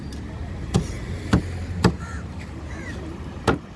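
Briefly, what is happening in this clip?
Large knife chopping through a trevally's head and backbone into a wooden board: six sharp chops at uneven intervals, over a steady low hum.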